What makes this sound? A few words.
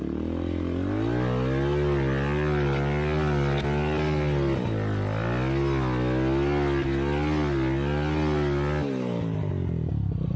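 motorcycle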